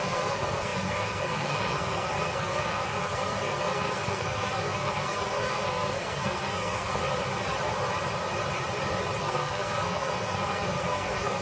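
Steady, even hissing rush of cooking at a kitchen stove, with no breaks or distinct knocks.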